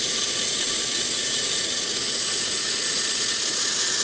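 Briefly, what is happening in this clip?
Butane torch flame hissing steadily against the generator's aluminium block, with the whir of a small cooling fan driven by the Peltier generator's own output, spinning fast but not yet at full speed.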